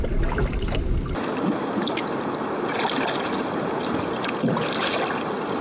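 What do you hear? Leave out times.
Canoe paddle strokes in water.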